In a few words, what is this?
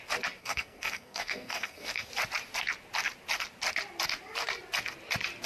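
mortar and pestle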